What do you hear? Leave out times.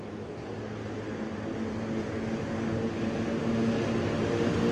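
An ET22 six-axle electric freight locomotive approaches and passes at speed, hauling a freight train of tank containers and covered wagons.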